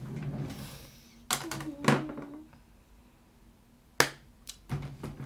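Several sharp clicks and knocks of small objects being handled and set down on a desk, the loudest about three and a half seconds in, with some rustling near the end.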